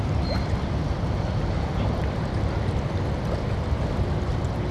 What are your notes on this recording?
Cranes unloading gravel from ship. splashing water. Sony MS mic. Binckhorst Mapping Project